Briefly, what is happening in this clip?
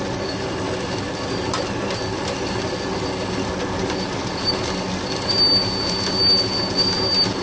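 Hydraulic pump of a Lesu PC360 RC excavator running with a steady hum and a thin high whine. The whine grows louder in a couple of stretches as the boom, bucket and slew are worked.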